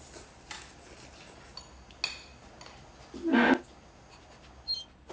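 Spoons clinking and scraping against ceramic bowls as two people eat, with a few light clicks of tableware. About three and a half seconds in there is one short, loud vocal sound from one of the eaters.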